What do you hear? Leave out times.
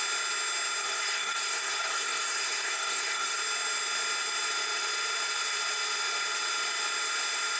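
Metal lathe running steadily with a high gear whine while a parting tool cuts off a small brass piece.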